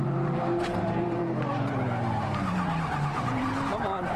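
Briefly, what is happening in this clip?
Car engine revving up and down in several pulls, with tyre squeal, broken by a few abrupt cuts.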